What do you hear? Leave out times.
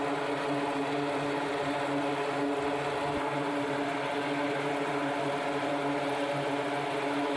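The twin Allison T56 turboprop engines of an E-2C Hawkeye running with propellers turning: a steady drone of several held tones over a rushing hiss.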